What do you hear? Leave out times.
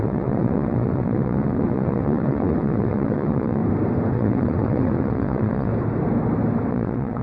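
Construction machinery running steadily, an engine drone with a low hum, as a crane works a concrete tremie pipe and hopper.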